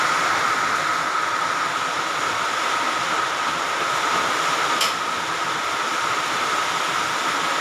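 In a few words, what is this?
rain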